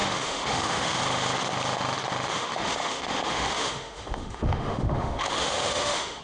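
Airsoft electric rifles firing full-auto: a rapid, even rattle for about three seconds, two low thumps, then a second burst of about a second near the end.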